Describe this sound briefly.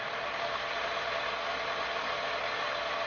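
Grizzly DF-1237G gap-bed metal lathe running and turning a metal bar on a slow power feed, the tool cutting steadily. A steady whirring hiss with a thin, steady high whine over it.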